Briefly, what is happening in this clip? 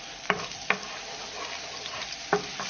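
Minced garlic sizzling in melted butter and olive oil in a fry pan, stirred with a wooden spatula that knocks against the pan a few times.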